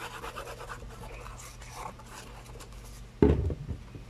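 Squeeze bottle of liquid craft glue, its applicator tip scratching and rubbing across paper as glue is spread on a cardstock backing piece. A single thump about three and a half seconds in.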